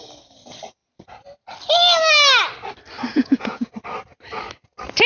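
Dog vocalising during play: one long high call that falls in pitch about one and a half seconds in, then a few short, sharp calls near the end.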